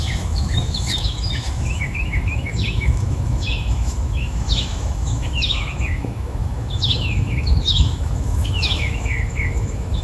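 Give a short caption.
Songbirds chirping and singing, a busy run of short chirps and quick falling notes all through, over a faint low rumble.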